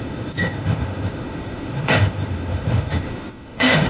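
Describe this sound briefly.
Ladle scraping and knocking against the side of an electric wok while stirring a simmering curry: a few short, sharp scrapes.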